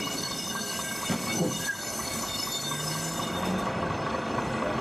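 A tram sideswiping a car: a steady, high-pitched metallic squeal that stops a little under four seconds in, with two short knocks about one and a half seconds in.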